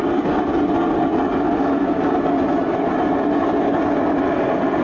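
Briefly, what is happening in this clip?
Large-scale G scale model train of flatcars rolling along the layout track: a steady rumble of wheels on rail.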